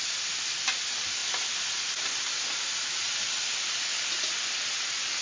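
Thin-sliced raw beef sizzling steadily on a hot griddle, with a couple of light clicks about a second in.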